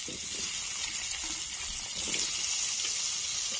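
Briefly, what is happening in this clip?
Cut potatoes sizzling steadily in hot oil.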